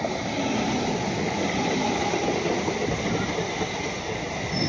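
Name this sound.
train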